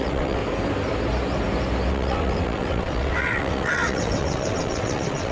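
Outdoor ambience with a steady low rumble, and two short harsh bird calls about half a second apart a little past the middle, followed by a quick run of faint high ticks.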